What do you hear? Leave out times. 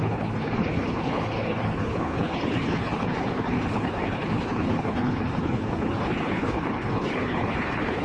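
Two Bell UH-1H Huey helicopters flying past in formation, their rotors and single turboshaft engines running with a steady, level sound.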